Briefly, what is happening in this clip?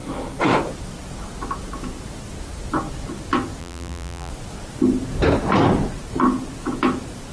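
Hand tool clicking and knocking on bolts as the mounting bolts of a motorcycle tank-bag ring are tightened down.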